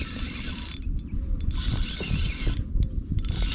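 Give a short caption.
Spinning reel being cranked while a small bass is fought and reeled in to a kayak.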